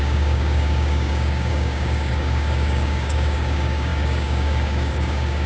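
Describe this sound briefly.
Air conditioner running: a steady hum with a strong low drone and two faint steady higher tones, unchanging throughout, with a couple of faint light clicks.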